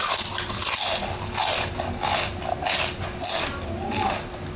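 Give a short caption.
Loud, close crunching of deep-fried crispy chicken skin being bitten and chewed.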